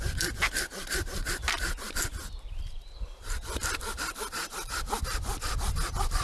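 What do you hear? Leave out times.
Hand saw cutting through wood in two spells of rapid, even strokes.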